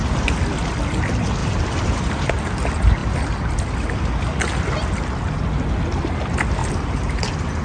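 Lake water lapping and trickling gently, with scattered small splashes and clicks over a low steady rumble.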